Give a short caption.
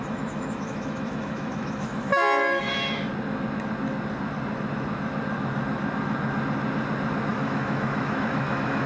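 Pacific National NR class diesel-electric locomotives hauling a container train. The engines run with a steady drone that slowly grows louder.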